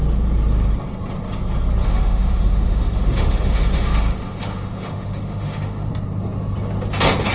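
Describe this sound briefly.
Excavator diesel engines running with an Xcentric Ripper XR30 vibrating ripper working rock.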